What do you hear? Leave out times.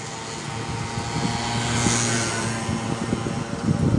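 Street traffic noise heard from an open pedicab.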